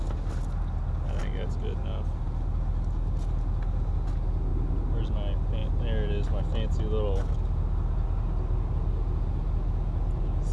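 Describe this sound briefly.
Diesel pickup truck engine idling steadily, with trailer safety chains clicking and clinking now and then as they are crossed and hooked up at the hitch.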